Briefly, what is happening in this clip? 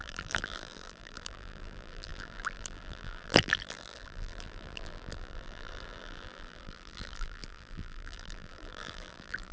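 Sea water sloshing and slapping against a camera held at the surface of choppy waves.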